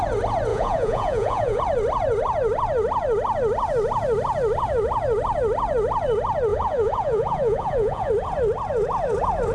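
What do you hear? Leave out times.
Emergency vehicle siren in a fast yelp.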